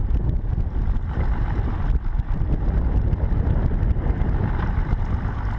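Steady wind rumble buffeting an action camera's microphone on an open boat, with water noise under it.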